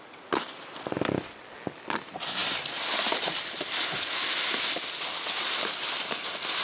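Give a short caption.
A few sharp clicks and knocks.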